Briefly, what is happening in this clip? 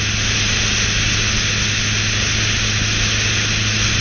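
Wind rushing over a bike-mounted camera's microphone with the steady drone of a Honda ST1300 Pan European's V4 engine at motorway cruising speed.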